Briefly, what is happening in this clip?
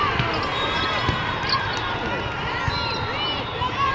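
Indoor volleyball play in a large, echoing hall: sneakers squeak on the court and the ball thuds now and then, under a steady hubbub of many voices.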